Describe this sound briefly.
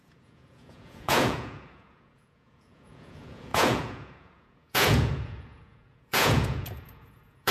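Palmetto State Armory AKP, an AK-pattern pistol with a muzzle brake, fired semi-automatically.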